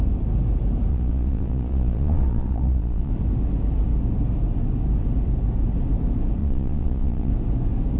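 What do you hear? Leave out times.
A car driving at highway speed: a steady low rumble of tyres on the road and the running engine, with no change in pace.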